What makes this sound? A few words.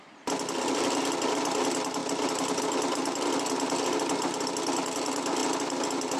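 RC plane motor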